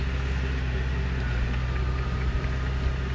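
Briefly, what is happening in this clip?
Diesel engine of heavy earthmoving machinery running steadily, with a deep, even drone.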